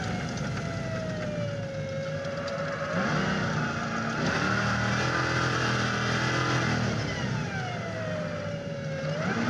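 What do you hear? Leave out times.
Stadium Super Truck's V8 engine at racing speed, heard from the roof: its pitch falls as the truck slows for corners and climbs again under acceleration, several times, over a steady rush of wind.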